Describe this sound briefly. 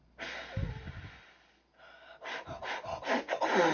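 A boy's voice: a loud burst of breath close to the microphone.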